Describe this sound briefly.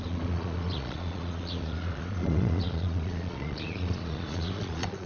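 Small birds chirping repeatedly over a steady low outdoor background hum.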